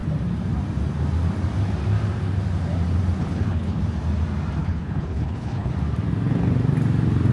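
City road traffic passing: a steady low rumble of vehicles that swells near the end.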